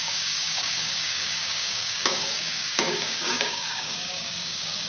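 Chopped cabbage, grated carrot, capsicum and beans sizzling in oil in a kadai, stirred with a steel spatula. There are two sharp knocks of the spatula on the pan a little past two and three seconds in, followed by some brief scraping.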